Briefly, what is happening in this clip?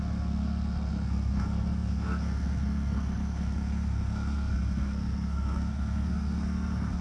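Kawasaki KDX220 two-stroke single-cylinder dirt bike idling steadily.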